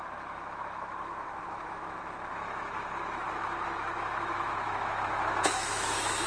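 Cummins 8.3 six-cylinder diesel idling while the onboard air compressor builds pressure; near the end, the Bendix air dryer's purge valve blows off with a sudden loud hiss of air. The purge at about 120 psi cut-out shows the replacement purge valve is working.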